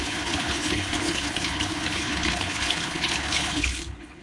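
Kitchen tap running into a stainless steel sink while salted fish are rinsed by hand under the stream; the water stops near the end.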